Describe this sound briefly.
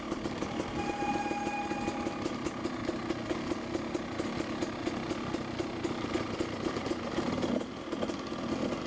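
Husqvarna 300 two-stroke enduro motorcycle running on a trail.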